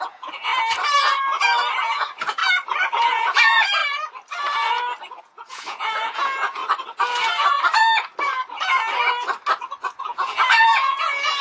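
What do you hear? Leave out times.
A flock of chickens clucking and squawking continuously, many short overlapping calls.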